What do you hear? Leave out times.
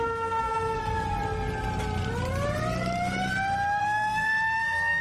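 A siren wailing, its pitch sliding slowly down.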